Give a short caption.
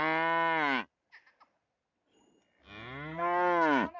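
Water buffalo lowing in three calls.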